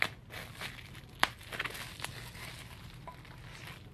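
Plastic bubble wrap being crinkled and pulled off a soda can, with a scatter of sharp crackles.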